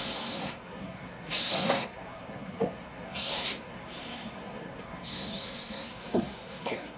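Packing tape on a cardboard shipping box being slit open with a small blade: a series of short hissing strokes, each under a second, with a couple of faint knocks between them.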